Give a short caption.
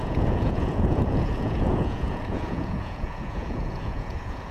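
Wind buffeting the microphone of a chest-mounted action camera on a moving bicycle.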